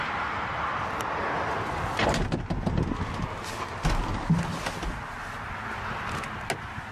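Knocks and clicks of handling inside a 1994 Ford F-150's cab. Near the end, a cab door thumps shut and the steady outside hiss drops away at once.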